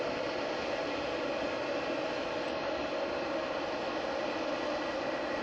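Airbus A310-304's twin General Electric CF6-80C2 turbofan engines running steadily: an even jet rush with a hum in the middle range that neither rises nor falls.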